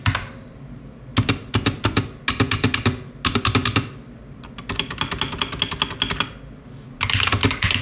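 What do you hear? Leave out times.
Typing on an HK Gaming GK61 60% keyboard with Gateron Silver optical linear switches and double-shot ABS keycaps.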